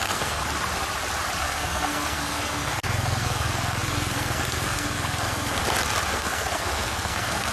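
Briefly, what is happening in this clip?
Steady rush of swirling water from an artificial whirlpool.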